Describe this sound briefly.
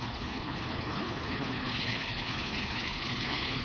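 LiAZ-677M city bus with its V8 petrol engine running steadily as the bus drives up and passes close by.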